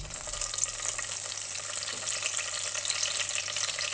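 Hot cooking oil in a wok sizzling as a masala-stuffed eggplant is lowered into it. The sizzle starts abruptly as the eggplant touches the oil and goes on as a steady crackling hiss.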